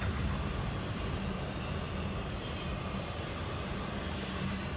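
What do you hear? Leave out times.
Florida East Coast Railway intermodal freight train's double-stack container well cars and trailer flatcars rolling past: a steady noise of steel wheels running on the rails.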